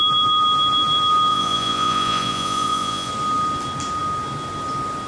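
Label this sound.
bell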